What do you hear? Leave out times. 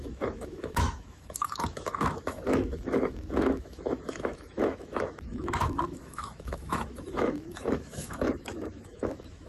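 Close-miked chewing of a bite of wet chalk.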